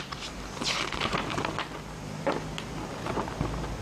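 A folded paper quick start guide being handled and unfolded: irregular crackling rustles of paper, with a few sharper crinkles around one and two seconds in.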